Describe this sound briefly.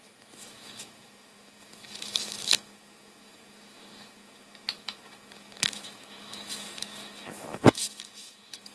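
Irregular taps and short scratchy rubs of a finger or stylus on a phone touchscreen, heard through the phone's own microphone.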